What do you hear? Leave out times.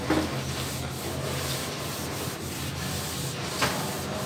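Whiteboard eraser wiping across a whiteboard, a steady rubbing sound.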